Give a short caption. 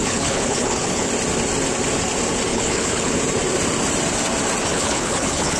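John Deere tractor's diesel engine running steadily, heard close from the tractor itself, pulling a rotary tiller through the soil.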